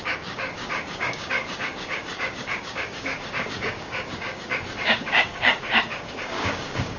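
Schipperke panting fast and hard from exertion after repeated high jumps, about five breaths a second, louder for a moment around four and a half to five and a half seconds in.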